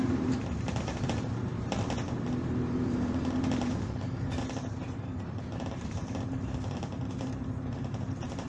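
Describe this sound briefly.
Diesel engine of a Volvo Super Olympian double-decker bus running while the bus is under way, heard from inside, with the body rattling.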